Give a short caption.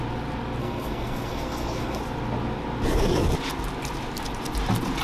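Bagel dough being handled and pressed by gloved hands on a stainless steel worktable: scattered knocks and taps against the steel.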